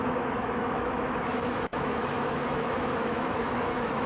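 Steady buzzing of a large mass of honey bees flying around and over a hive that is being robbed. There is a brief dropout just before halfway.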